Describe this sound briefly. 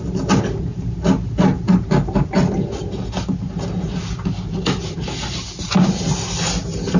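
Hand edge beveler shaving the edges of thick English bridle leather pieces: a run of faint, short, irregular scraping strokes, with a few sharper clicks.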